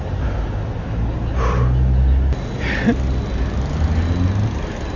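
Street traffic: a motor vehicle's engine hums low and steady. A short hiss comes about one and a half seconds in.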